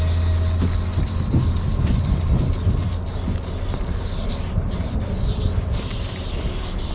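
Aerosol spray-paint can hissing as paint is sprayed onto a train car's metal side, in long bursts with a few brief breaks, over a steady low rumble.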